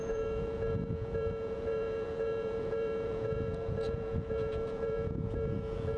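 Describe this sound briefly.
Japanese railway level-crossing warning bell ringing continuously as a steady pitched alarm.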